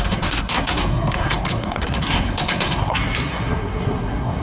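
Coins clinking and rattling as they are fed into a vending machine's coin slot, a quick run of metallic clicks in the first two seconds, then a few separate clicks, over a steady low hum.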